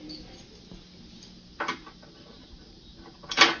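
A few faint metallic clicks from a small screwdriver-charm keychain being handled, with one clearer click a little under two seconds in and a short noisy burst near the end.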